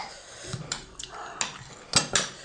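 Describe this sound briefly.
A metal spoon clinking and scraping on ceramic dinner plates in a scattered string of sharp clicks, with the soft sounds of people eating.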